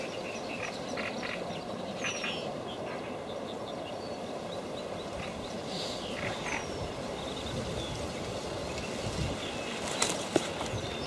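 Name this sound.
animal calls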